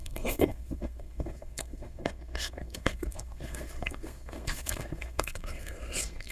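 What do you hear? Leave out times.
Close-miked mouth sounds of eating a McDonald's McFlurry off a long plastic spoon: wet chewing, lip smacks and swallowing, with many short crunches and clicks.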